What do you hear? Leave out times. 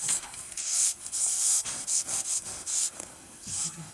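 Shiba Inu sniffing right at the microphone in quick, irregular, hissing snuffs, with a few dull bumps of its muzzle or fur against the camera.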